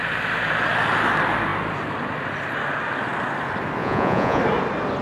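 Outdoor street ambience: an even rush of noise that swells about a second in and again near the end.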